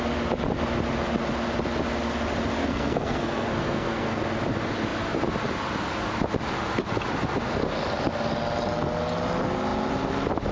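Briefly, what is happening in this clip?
Nissan Altima SE-R's 3.5-litre V6 engine heard from inside the cabin while driving, with road and wind noise.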